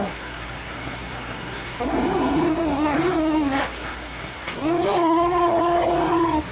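A kitten growling to guard its food: two long, steady, pitched growls of about two seconds each, the first starting about one and a half seconds in and the second about four and a half seconds in, after a brief cry at the very start.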